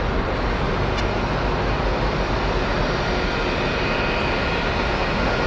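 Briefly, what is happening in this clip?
Airliner jet engines running, a steady rush of noise with a faint turbine whine.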